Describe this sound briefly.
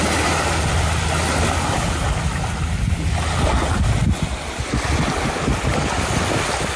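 Small waves lapping on a sandy shore, with wind buffeting the microphone and a faint low steady hum underneath.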